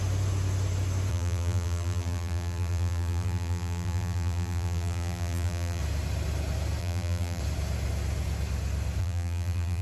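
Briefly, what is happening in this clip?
The 1967 Corvette's carbureted small-block V8 idling steadily, freshly running after decades in storage.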